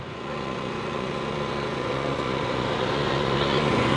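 Small portable generator engine running at a steady speed, growing gradually louder.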